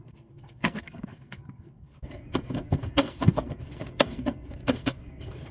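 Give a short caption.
Packaging and containers being handled: a dense run of clicks, knocks and crinkles.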